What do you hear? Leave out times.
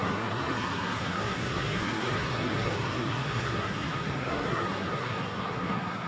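Road traffic on a city street.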